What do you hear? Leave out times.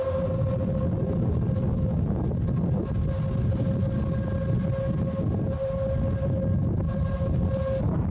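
Train running on the tight curve of the spiral viaduct: a low rumble with a steady high squeal that wavers and drops out briefly now and then, typical of steel wheel flanges squealing on a sharp curve.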